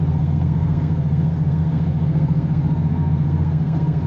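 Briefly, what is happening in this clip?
Cabin noise inside a diesel multiple unit running steadily along the line: a constant low drone from the underfloor engine and wheels on the rails, with a faint steady tone above it.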